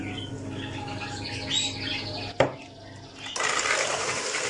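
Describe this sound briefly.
Electric hand mixer beating eggs and sugar in a bowl.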